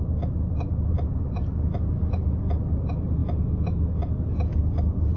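Car turn-signal indicator ticking evenly, about three ticks a second, over the low steady hum of the idling car heard from inside the cabin.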